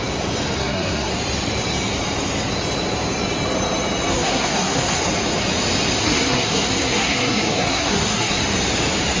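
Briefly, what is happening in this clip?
TIG welding the capping pass on a stainless steel pipe joint: a steady hiss amid continuous workshop noise, with faint high squealing tones.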